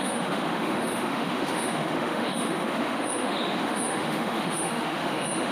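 Wind through the leaves of a mango tree, a steady even rustle, with a faint high chirp repeating regularly, a little faster than once a second.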